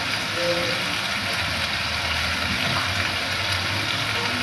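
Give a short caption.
Food sizzling steadily in pans on a gas stove.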